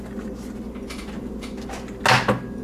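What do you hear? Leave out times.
Steady low electrical hum in a small room.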